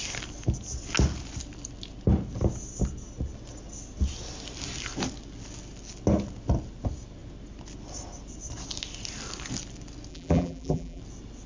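A hand stretching and folding soft sourdough dough in a stainless steel bowl during the fourth fold of bulk fermentation: irregular wet squelches and slaps, with sharp knocks of hand and dough against the bowl. The sound cuts off about a second before the end.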